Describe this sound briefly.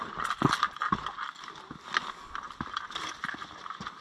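Footsteps of a hiker climbing a rocky trail.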